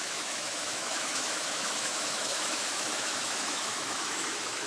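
Small rocky mountain brook running over stones: a steady rush of flowing water.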